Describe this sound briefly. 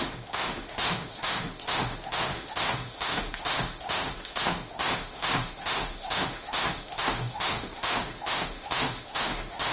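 Crossrope jump rope skipped at a slow, steady pace.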